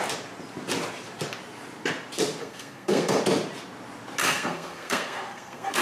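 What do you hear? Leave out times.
Irregular clunks and knocks of plastic front-bumper parts on a Toyota RAV4 being handled and fitted into place, about ten in all.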